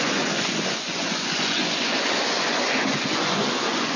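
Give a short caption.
Snowboard sliding over packed snow.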